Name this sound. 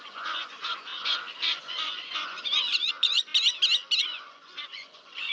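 goose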